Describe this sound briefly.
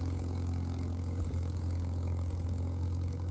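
IH TD-6 crawler's diesel engine running steadily through a straight exhaust, a loud, even drone as the tractor pulls a tire drag through deep snow.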